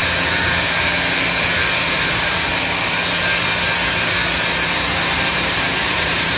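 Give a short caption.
A steady blowing hiss from a motor-driven blower, with a low steady hum underneath.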